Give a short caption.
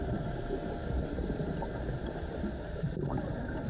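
Scuba diver breathing through a regulator underwater.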